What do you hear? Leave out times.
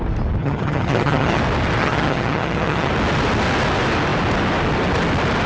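Blast on a mountaintop-removal mine: a long continuous rumble of shattered rock and debris thrown out by the explosive charge.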